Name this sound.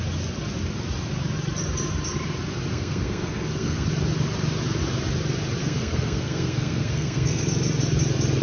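traffic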